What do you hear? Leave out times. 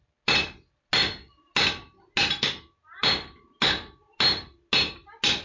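Blacksmith's hand hammer forging red-hot iron on a low anvil.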